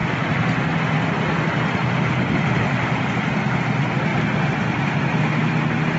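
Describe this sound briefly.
Honda scooter's small engine running under way, mixed with a steady rush of wind and road noise.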